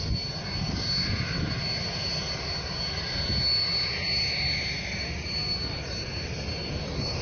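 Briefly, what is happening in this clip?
Firefighting aircraft engines, a steady drone from the water-bombing planes and helicopters working over the fire, with wind rumbling on the microphone.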